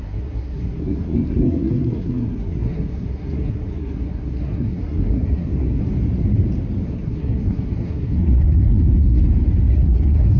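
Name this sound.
thunder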